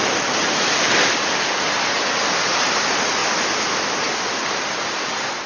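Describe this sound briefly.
Sea surf breaking and washing over a rocky shore.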